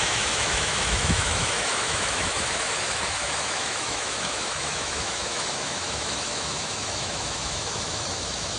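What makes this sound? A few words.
waterfall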